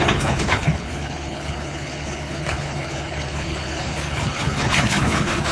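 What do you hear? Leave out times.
Hitachi hydraulic excavator's diesel engine running steadily while the boom and bucket are worked.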